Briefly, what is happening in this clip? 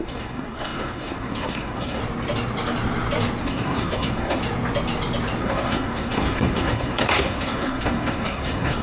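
A mechanical clock ticking steadily.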